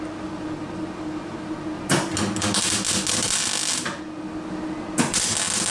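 MIG welder stitch-welding steel supports: two bursts of crackling arc, the first about two seconds long and the second just over a second, with a short gap between.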